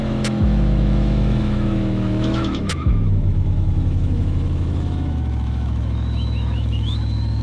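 Pickup truck engine held at high revs during a burnout, with the tyres spinning. The engine note is loud and steady, steps in pitch about half a second in, then dips and settles again about two and a half seconds in.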